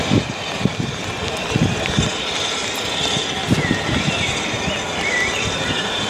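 BR Standard Class 4MT 2-6-0 steam locomotive drifting slowly toward the platform, giving irregular low knocks and clanks over the track, with a steady hiss. Birds chirp a few times past the middle.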